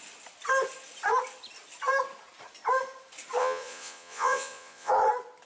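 A dog barking repeatedly, about eight short barks at a steady pace a little under a second apart, the last one louder and rougher.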